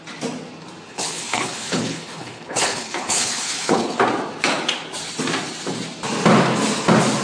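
Small laboratory candy depositing machine running: a string of irregular metallic clunks and knocks, about one every half second to a second.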